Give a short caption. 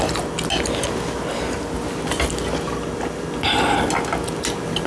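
A person eating spicy stir-fried instant noodles close to the microphone.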